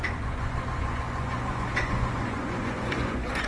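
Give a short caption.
A loaded small dump truck's engine running at low speed as the truck creeps forward. Several sharp, irregular knocks and clanks sound over it.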